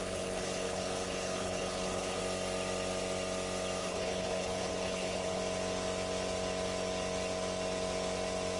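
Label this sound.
motor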